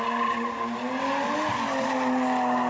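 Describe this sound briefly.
BMW E30 325i 'Gusheshe' straight-six held near the limiter while the car spins, rear tyres squealing and skidding.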